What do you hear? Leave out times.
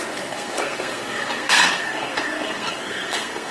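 Close-miked eating of steamed chicken momos by hand: scattered short mouth clicks and smacks of chewing.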